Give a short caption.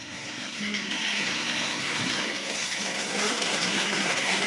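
Motor and wheels of a model double-deck tram running along the model railway track with a steady whirring, rattling sound.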